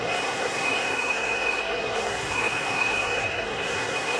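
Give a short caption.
Fuji Semi Pro 2 HVLP spray system's two-stage turbine running, a steady blower whine with air rushing through the hose and spray gun.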